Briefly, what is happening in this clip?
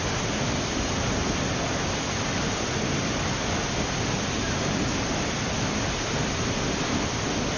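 Waterfall pouring into a plunge pool: a loud, steady rush of falling water.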